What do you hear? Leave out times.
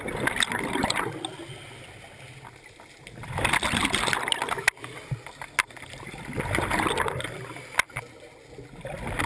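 Scuba breathing heard underwater.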